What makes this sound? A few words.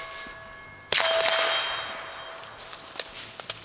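pistol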